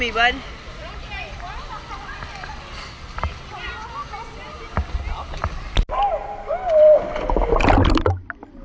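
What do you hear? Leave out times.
Children jumping and splashing into a swimming pool.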